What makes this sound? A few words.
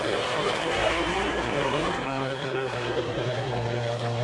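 race car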